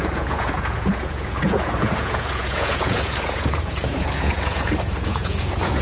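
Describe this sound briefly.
Water splashing and gushing as live crucian carp are tipped into the pond during stocking, a dense run of splashes over a steady low hum.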